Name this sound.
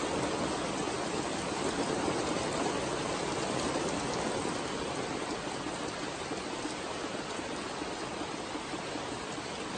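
rain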